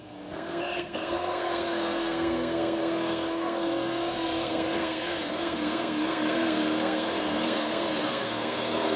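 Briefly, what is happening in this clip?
Engine of a competition pulling vehicle running hard at high revs while it drags a weight sled.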